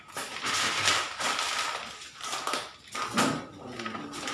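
Irregular scratchy scraping and crinkling of reflective sticker sheeting being cut and worked with a cutter knife on a road-sign panel, in several uneven swells.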